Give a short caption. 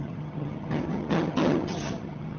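Stick (arc) welding electrode striking a series of short tack welds on sheet steel: about seven brief crackling bursts, irregularly spaced, over a steady low hum.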